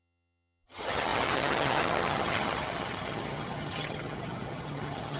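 Dead silence, then about a second in the sound of ocean waves and wind comes in quickly, swells briefly and holds steady as an even rush.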